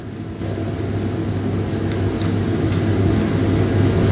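Dough balls deep-frying in hot oil: a steady sizzle over a low, steady hum, growing louder from about half a second in.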